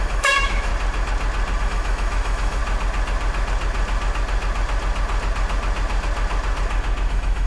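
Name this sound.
truck engine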